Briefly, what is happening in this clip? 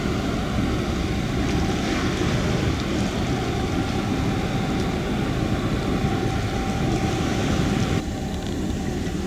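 Steady rumble of a tugboat's engines under the rush of water from its wake.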